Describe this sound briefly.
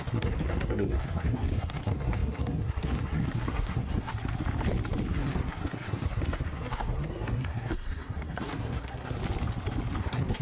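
Mountain bike ridden fast down a rocky, loose-stone trail: the tyres crunch over gravel and the bike rattles and clatters over the bumps, with a constant deep rush of wind on the microphone.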